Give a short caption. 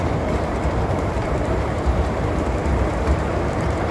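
Model train cars rolling along the layout track: a steady rumble and hiss of metal wheels on rail, with faint clicks.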